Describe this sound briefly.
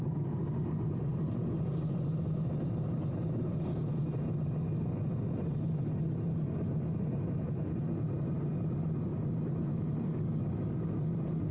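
Steady cabin drone of an airliner at cruise: a loud, even low rumble of engine and airflow noise with a faint steady hum above it and a few faint ticks.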